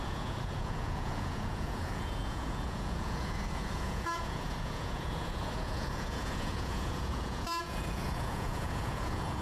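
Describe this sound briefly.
Steady running noise of a Honda Navi riding in city traffic: the small single-cylinder scooter engine's hum under a constant rush of wind and road noise. Vehicle horns toot briefly several times.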